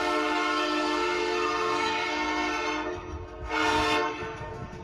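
Locomotive horn blowing a long, loud chord of several notes at once as the train approaches a level crossing. It dips and swells again briefly about four seconds in, then stops.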